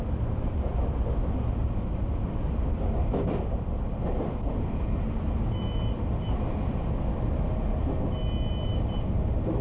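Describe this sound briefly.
Sagami Railway electric commuter train running on the rails.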